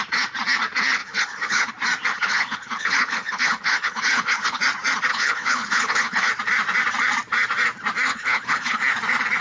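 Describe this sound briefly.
A flock of domestic ducks quacking without a break, many calls overlapping into a dense chatter.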